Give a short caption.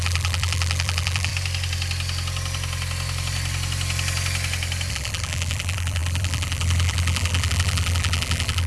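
The turbocharged 2.4 L G4CS four-cylinder in a 1990 Eclipse GSX idling steadily with a fast, even ticking. The owner blames the ticking on a piece of metal sucked in or dropped through a spark plug hole.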